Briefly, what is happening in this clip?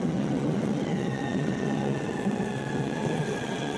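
JR E231-series electric commuter train running past on the rails.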